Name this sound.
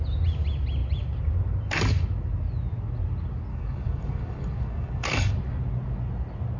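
longbow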